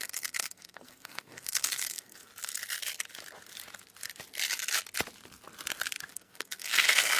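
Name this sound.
velcro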